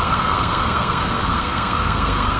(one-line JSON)
{"title": "Hradní, Ostrava-Slezská Ostrava, Czechia - Proluky - Cesta tam a zase zpátky", "date": "2022-04-11 13:04:00", "description": "zvuková krajina z okolí hradu", "latitude": "49.83", "longitude": "18.30", "altitude": "214", "timezone": "Europe/Prague"}